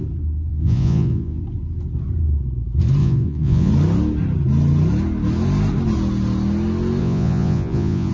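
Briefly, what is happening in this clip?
Mercedes-Benz M113 5.0-litre V8 heard from inside the cabin, revving hard.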